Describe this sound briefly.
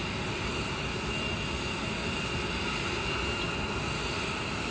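Steady jet aircraft engine noise: an even roar with a constant high whine.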